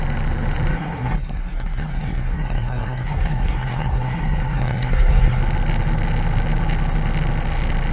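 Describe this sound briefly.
Harley-Davidson V-twin engine running as the motorcycle rides along a wet road.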